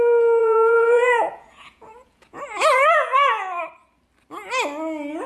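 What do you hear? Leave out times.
Cocker spaniel howling: a string of long howls, each starting abruptly and sliding slowly down in pitch.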